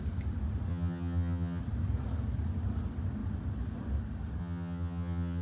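A field of sprint cars running practice laps on a dirt oval at speed: a steady, dense engine rumble from the V8s with no single car standing out.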